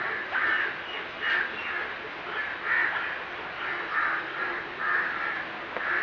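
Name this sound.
bird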